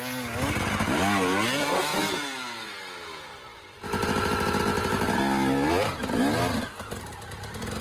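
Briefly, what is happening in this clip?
Enduro dirt bike engines revving hard in bursts on steep climbs, the pitch rising and falling with the throttle.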